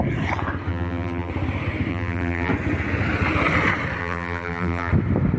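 Motorcycle engine running steadily at low revs close by, with a backhoe loader driving past about three and a half seconds in.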